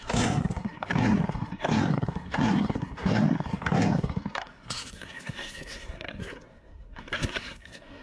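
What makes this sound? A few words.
chainsaw starter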